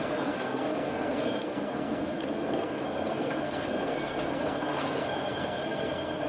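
Alstom Citadis tram running on street track, heard from inside at the front: a steady rumble of wheels and traction gear with a faint steady whine above it and a few light clicks.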